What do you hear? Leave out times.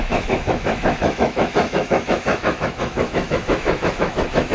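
Metropolitan Railway E Class No. 1, an 0-4-4 steam tank locomotive, working a train.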